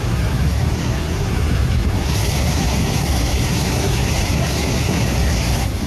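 Wind buffeting an outdoor microphone: a steady, fluttering low rumble, with a stretch of louder steady hiss from about two to six seconds in.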